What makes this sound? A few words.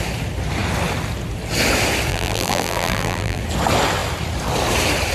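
waves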